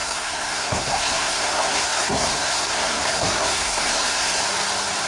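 Leek and onion filling sizzling with a steady hiss in a frying pan while a wooden spoon stirs it, the spoon knocking softly against the pan a few times, with one sharper knock right at the start.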